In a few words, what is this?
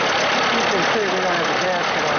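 outboard motor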